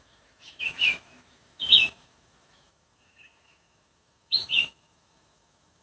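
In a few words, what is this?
bird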